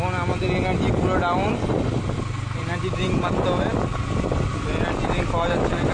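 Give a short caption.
Motorbike engine running steadily while riding, with wind buffeting the microphone.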